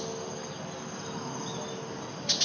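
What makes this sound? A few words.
shrike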